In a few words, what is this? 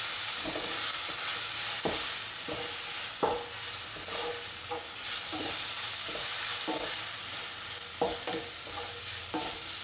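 frying pan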